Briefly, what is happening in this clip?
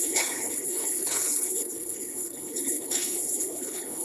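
Metal spatula scraping and clanking irregularly against a steel wok as flat rice noodles are stir-fried, over a steady rushing noise.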